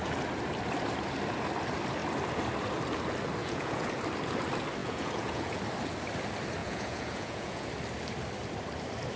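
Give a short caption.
Mountain stream rushing steadily over rocks.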